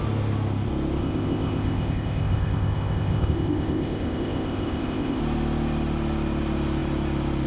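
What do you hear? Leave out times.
CFMOTO quad bike (ATV) engine running steadily while riding on a dirt track, heard from the rider's seat, its note shifting a couple of times with the throttle.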